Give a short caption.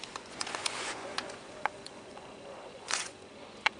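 Irregular light clicks and clinks: a cat eating dry kibble from a steel bowl, the kibble rattling against the metal, with faint crinkling as a cat noses a small plastic bag.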